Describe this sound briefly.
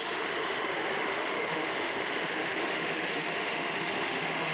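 Train rolling along the track.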